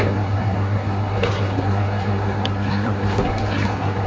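Steady low electrical hum from an electric cooktop heating a stainless steel stockpot of water, with a few faint small ticks. A short, loud knock comes right at the start.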